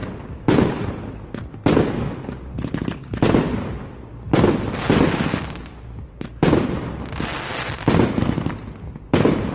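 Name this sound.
fireworks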